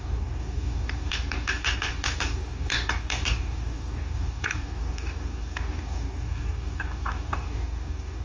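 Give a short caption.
Miniature plastic toy pots and lids clicking and tapping together as they are handled.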